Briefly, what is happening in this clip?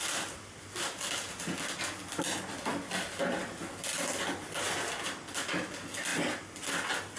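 Foam filter being worked back over the plastic filter cage of a Titan TTB350VAC wet and dry vacuum's motor head. The plastic housing gives irregular small clicks, knocks and scuffs as it is handled.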